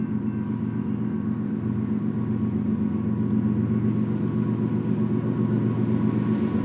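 Diesel locomotives at the head of a BNSF stack train, their engines making a steady low drone that slowly grows louder as the train approaches.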